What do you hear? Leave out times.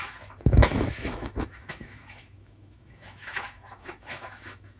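Rustling and clicking of a CD case being handled and its paper booklet being opened and leafed through.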